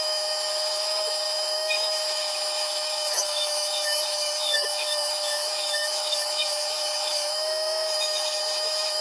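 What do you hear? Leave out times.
Dremel rotary tool spinning a Kutzall carbide burr against a small wooden rose part, a steady high whine mixed with the rasp of the burr cutting wood.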